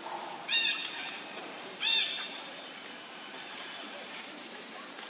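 Steady, loud high-pitched drone of an insect chorus. Two short, high, arching calls stand out about a second in and again a second later.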